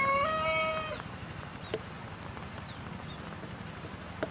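Pelung rooster crowing: the long, held final note of its crow ends about a second in. After that there is only steady background noise with a couple of faint taps.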